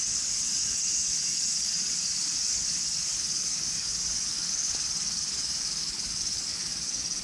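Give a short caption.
Steady high-pitched chorus of insects that does not break, with a low rumble underneath.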